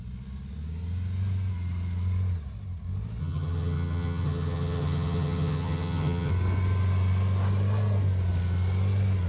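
Sport quad (ATV) engine held at high, steady revs while spinning circles in snow, dipping briefly twice. Near the end it revs up sharply, followed by a loud rush of noise as the quad passes close.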